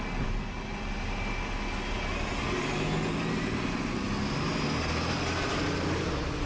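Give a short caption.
Road traffic.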